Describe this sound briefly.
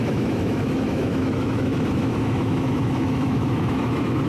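Scania R580 truck's V8 diesel engine running steadily, a loud even drone with no change in revs.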